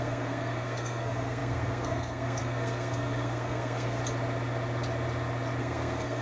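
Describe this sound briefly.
Steady low electrical hum with a few faint, scattered mouse clicks.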